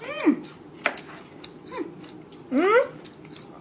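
Short wordless vocal cries that slide in pitch: a steeply falling one near the start, a brief one about two seconds in, and a rising one near the end. About a second in there is one sharp click, such as a knife meeting a plastic cutting board.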